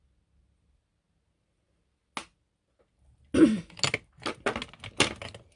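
Small cosmetic items being handled close to the microphone: a single sharp click about two seconds in, then a string of knocks and clatters, the first the loudest.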